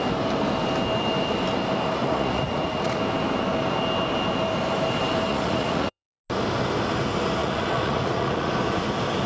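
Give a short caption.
Steady airport apron noise.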